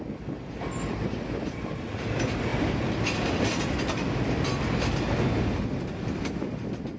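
Passenger coaches rolling past close by, wheels clicking over the rail joints along with a steady rumble. The sound swells through the middle and eases off near the end.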